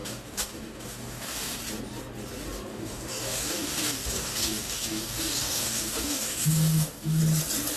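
Disposable plastic glove rustling and crinkling as it is pulled onto the hands, fairly quiet. A little past the middle, two short low buzzes in quick succession: a mobile phone vibrating.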